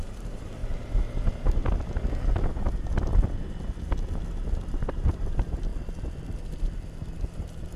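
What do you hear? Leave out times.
Motorbike engine running while riding, with heavy wind noise buffeting the microphone.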